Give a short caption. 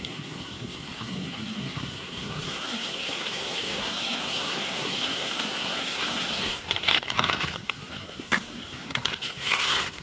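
Water streaming and splashing through a perforated stainless-steel strainer of instant noodles as it is dipped into a pot of hot water and lifted out to drain. There is a steady pouring hiss.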